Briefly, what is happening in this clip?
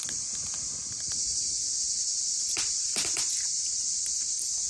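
Steady high-pitched chirring of insects.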